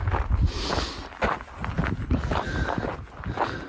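A hiker's footsteps on a narrow rocky dirt mountain trail, a series of short irregular steps.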